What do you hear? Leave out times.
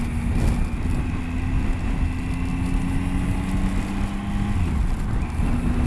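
Adventure motorcycle engine pulling along at road speed.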